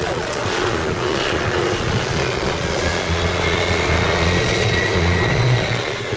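Outdoor street background with wind on the microphone; a passing engine hum swells louder around the middle and then fades away.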